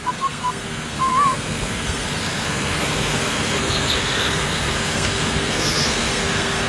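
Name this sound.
telehandler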